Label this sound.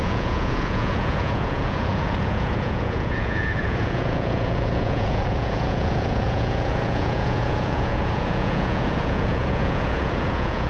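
go-kart engine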